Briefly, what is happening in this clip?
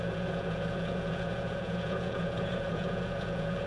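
Heavy tow truck diesel engines running steadily at raised speed to drive the winches as they drag a crashed dump truck off a ditch bank.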